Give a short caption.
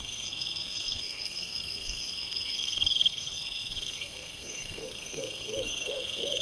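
Night insects chirping.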